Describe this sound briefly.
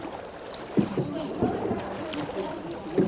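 Floodwater sloshing and splashing as several people wade through it pushing an inflatable boat. The splashes come irregularly.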